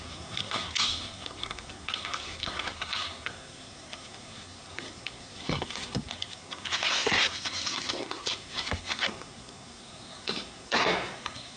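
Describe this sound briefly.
Irregular small clicks and taps of plastic toy figurines and a plastic toy house being handled and set down on a hard surface.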